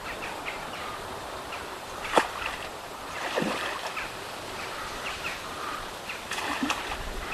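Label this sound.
birds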